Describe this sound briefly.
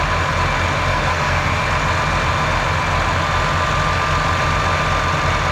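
Diesel engines of railway track machines, a ballast tamper and ballast regulator, idling steadily with a low, even pulsing. A thin high whine rides on top and drops out and returns a few times.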